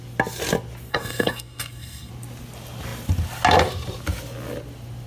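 Wooden spoon scraping filling out of an aluminium pot in a few short scrapes, then one sharp knock of spoon against metal about three and a half seconds in, followed by lighter clatter.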